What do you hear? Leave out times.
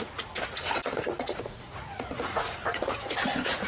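Irregular light clicks and knocks of hard plastic.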